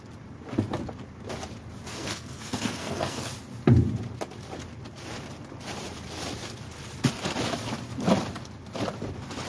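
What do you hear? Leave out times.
Plastic bags crinkling and cardboard boxes scraping and bumping as bagged rubbish is rummaged through by hand, with a steady run of rustles and irregular knocks.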